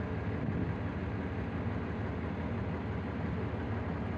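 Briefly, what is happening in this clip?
Motor grader's diesel engine idling steadily.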